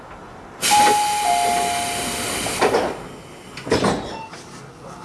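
Tobu commuter train standing at a station: a sudden loud hiss of compressed air about half a second in, lasting about two seconds, with a two-note chime (high then lower) sounding over it. Two sharp knocks follow about a second apart, typical of the sliding doors closing as the train readies to depart.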